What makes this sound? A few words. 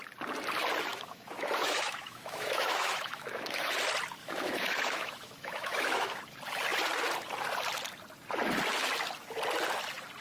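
water splashing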